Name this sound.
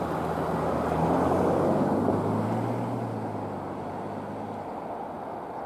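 vehicle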